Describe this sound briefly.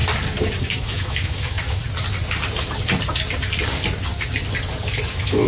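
Young pigs eating from a concrete trough: scattered chewing and smacking clicks.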